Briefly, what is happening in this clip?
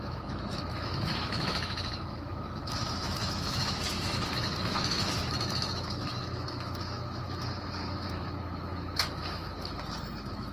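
Steady road noise and engine hum of a car driving along a street, heard from the moving car.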